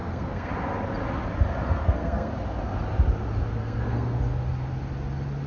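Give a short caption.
Evening countryside ambience with a distant vehicle passing.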